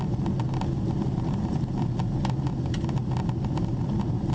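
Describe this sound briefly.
Steady low cabin roar of a Boeing 777-300ER in descent, heard at a window seat inside the cabin: airflow and engine noise with no change in pitch or level.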